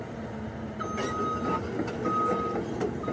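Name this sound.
excavator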